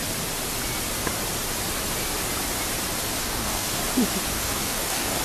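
Steady rushing of a rocky mountain stream, water flowing over boulders.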